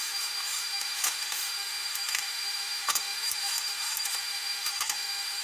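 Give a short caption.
CNC router spindle cutting into oak: a loud, high-pitched whine with a stack of steady tones and rough cutting noise.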